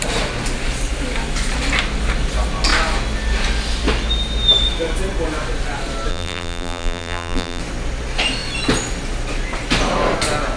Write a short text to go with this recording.
In the coffee shop, Sony PCM D50 + Soundman OKM II